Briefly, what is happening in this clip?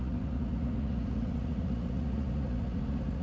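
Ship's engine running steadily: a deep, even hum that does not change.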